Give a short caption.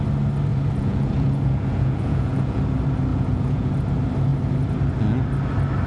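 Semi-truck diesel engine running with a steady low hum, heard inside the cab.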